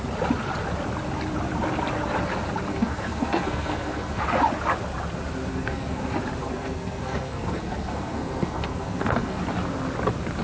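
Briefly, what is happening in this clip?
Sea water sloshing against the breakwater rocks under a steady low hum, with scattered clicks and knocks of fishing tackle being handled.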